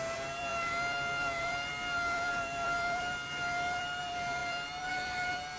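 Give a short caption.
Random orbital sander running with a steady high whine while sanding the first coat of body filler on a pickup's wheel arch, its pitch dipping slightly now and then.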